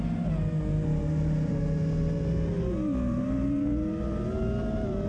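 FPV racing quadcopter's brushless motors and propellers whining, the pitch sliding up and down with the throttle: it drops about three seconds in, then climbs back up.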